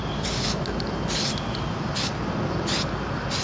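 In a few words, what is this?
spray paint can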